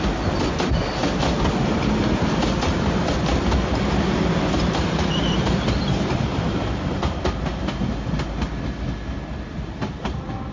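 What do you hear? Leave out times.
Northern multiple-unit passenger train passing close by, its wheels clicking sharply over rail joints and points above a steady low running hum. The sound swells as it goes by and fades as it moves away.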